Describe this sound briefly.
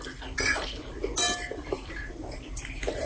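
A metal fork clinks and scrapes against a ceramic plate as spicy noodles are twirled.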